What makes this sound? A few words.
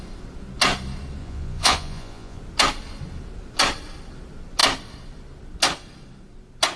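wall clock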